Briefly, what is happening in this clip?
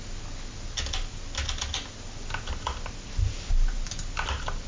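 Computer keyboard being typed on in short irregular runs of key clicks, entering a password at a login prompt, with a couple of dull low thumps among the keystrokes.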